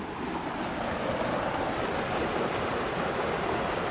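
Fast-flowing river water rushing steadily, growing louder over the first second and then holding level.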